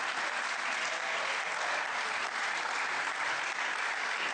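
Members of parliament applauding at the end of a plenary speech: many hands clapping in a steady, unbroken stream.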